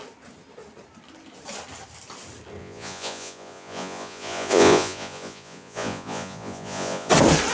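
Cardboard of a large fridge box being torn open by hand: quiet rustling and crinkling, with two loud rips about two and a half seconds apart.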